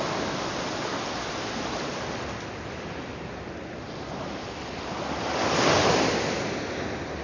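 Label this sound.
sea waves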